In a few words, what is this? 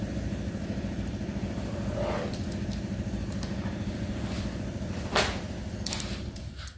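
machine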